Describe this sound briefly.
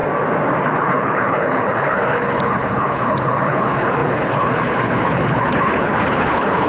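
Four-engine Airbus A340 airliner on landing approach: a jet engine roar that grows steadily louder as the aircraft nears, with a high engine whine slowly falling in pitch as it passes.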